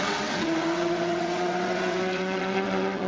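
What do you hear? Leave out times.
Several historic racing car engines running hard on a circuit, their notes rising through the gears and dropping at each upshift or lift.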